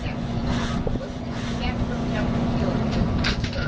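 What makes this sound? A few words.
boat engine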